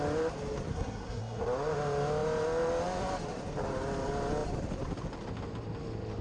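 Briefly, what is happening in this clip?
Cosworth engine of a Fiesta Proto 4x4 off-road prototype under hard driving, heard from inside the cockpit, climbing in pitch through the revs again and again and dropping back sharply at each gear change or lift of the throttle.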